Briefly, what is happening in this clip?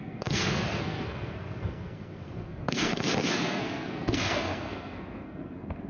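Aerial firework shells bursting overhead: about seven loud booms at irregular intervals, each trailing off in a long rolling echo.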